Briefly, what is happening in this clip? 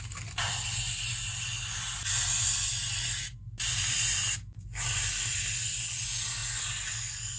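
Aerosol can of whipped cream spraying in three hissing bursts.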